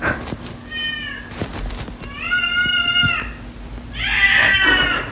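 A domestic cat meowing behind a closed bedroom door, three drawn-out meows, each louder than the last, as it demands to be let into the room. A sharp click sounds just before the end.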